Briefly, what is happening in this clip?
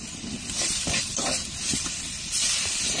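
A metal spatula scrapes and stirs banana flower sabzi around a metal kadai in quick strokes while the food sizzles in the pan.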